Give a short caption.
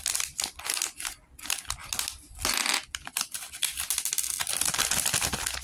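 A LEGO minifigure blind-bag packet being torn open and crinkled by hand, with irregular sharp clicks.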